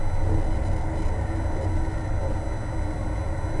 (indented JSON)
{
  "title": "Vilnius, Lithuania, Liubertas Bridge vibrations",
  "date": "2021-03-03 14:00:00",
  "description": "Bridge listened through its metallic constructions. Contact microphones and geophone.",
  "latitude": "54.69",
  "longitude": "25.26",
  "altitude": "80",
  "timezone": "Europe/Vilnius"
}